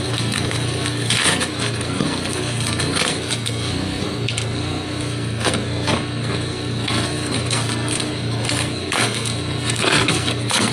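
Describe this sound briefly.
Cardboard box and plastic wrapping being handled: irregular crinkling, rustling and crackling as a motorcycle fuel tank is lifted out of its box and its bubble wrap is pulled off. A steady low hum runs underneath.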